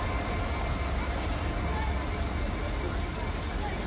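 EWS Class 66 diesel locomotive with a railhead treatment (Sandite) train pulling away over the level crossing: a steady low rumble of the diesel engine and wheels on rail.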